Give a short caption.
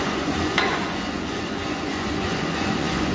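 Small electric drum coffee roaster running mid-roast, its motor humming steadily as the drum turns the beans.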